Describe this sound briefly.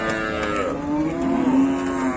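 Cattle mooing, several calls overlapping.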